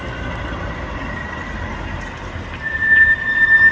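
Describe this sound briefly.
Outdoor background noise with low rumbling wind on the microphone that rises and falls.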